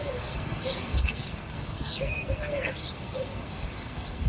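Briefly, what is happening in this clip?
Outdoor birdsong: many quick, high chirps and twitters throughout, with a lower arched call repeating in short groups underneath and a few soft low thumps.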